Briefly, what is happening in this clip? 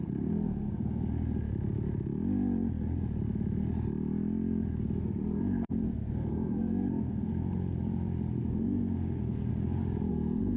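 Dirt bike engine running hard, its pitch constantly rising and falling as the throttle is worked through the trail.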